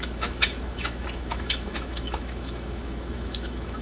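A person chewing a mouthful of romaine lettuce wrap filled with chicken and shredded-cabbage stir-fry: faint, irregular crunching clicks that thin out after a couple of seconds.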